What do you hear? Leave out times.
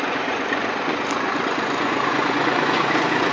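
British Rail Class 14 diesel-hydraulic locomotive D9521, its Paxman Ventura diesel engine running, approaches and grows steadily louder.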